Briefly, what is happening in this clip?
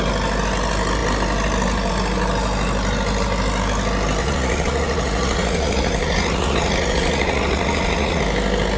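A 1950s Allis-Chalmers crawler dozer's engine running steadily under load as it skids a big red oak log, with the log dragging over leaves and dirt.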